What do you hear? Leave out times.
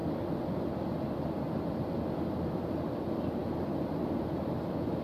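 Jet airliner cabin noise in cruise flight: a steady, even low rumble and rush of engines and airflow, with no changes.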